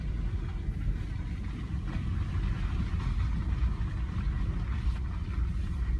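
Steady low rumble of a 2014 Ford Edge driving slowly on a muddy dirt track, heard from inside the cabin.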